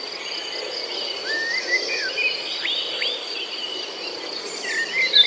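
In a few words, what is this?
birds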